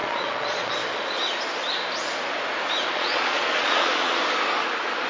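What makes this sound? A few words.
road traffic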